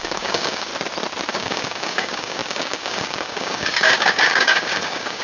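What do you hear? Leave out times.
Steady rain falling.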